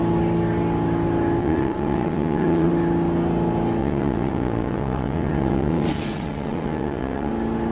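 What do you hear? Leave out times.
New York City subway train at the station, giving a steady hum with several held pitches.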